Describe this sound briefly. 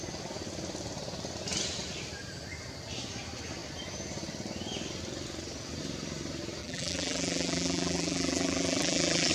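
Motor traffic running steadily in the background.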